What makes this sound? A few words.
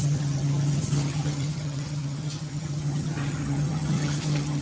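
engine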